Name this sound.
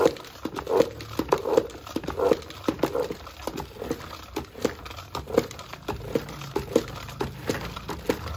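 spin mop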